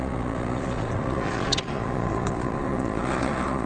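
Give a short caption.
Hotel elevator running with a steady low hum and a couple of sharp clicks.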